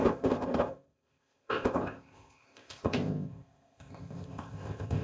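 An aluminium sinker mould being opened and worked to free freshly cast lead river sinkers, which stick a little in the cavities. Three separate metallic clunks and clatters, the sinkers coming loose onto a plywood bench, then softer handling noise.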